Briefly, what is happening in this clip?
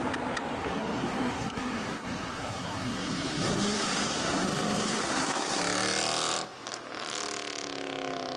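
Modded Mercedes-Benz C63 AMG's 6.2-litre V8 with aftermarket exhaust accelerating hard.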